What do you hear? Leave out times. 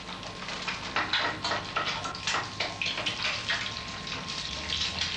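Kitchen sounds of food preparation at the counter and stove: a steady water-like hiss with many irregular crackles and clicks.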